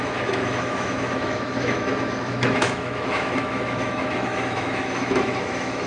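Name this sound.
lathe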